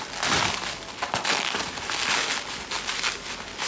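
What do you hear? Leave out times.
Clear plastic stretch wrap being pulled and peeled off a bubble-wrapped package by hand, layer after layer, crinkling and crackling in irregular bursts.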